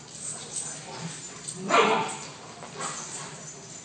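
A German Shepherd making a few short calls in a row, the loudest about two seconds in.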